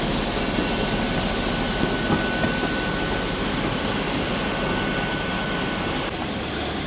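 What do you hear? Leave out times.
Jet aircraft noise at the airport: a steady rushing roar with a constant high-pitched whine over it.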